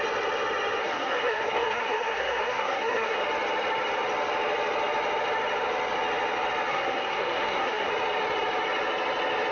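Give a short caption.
Sound system of G-scale USA Trains NW2 model diesel switchers playing a steady diesel engine running sound as the locomotives move along the track.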